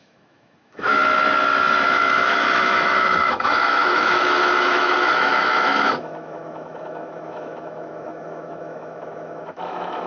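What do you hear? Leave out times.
Cricut Maker cutting machine's motors running after the Go button is pressed.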